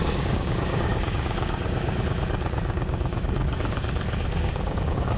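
Motorcycle engine running steadily, with a heavy low rumble under it.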